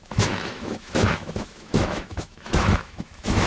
Foot steps in snow
footsteps, walking, snow, steps, Foot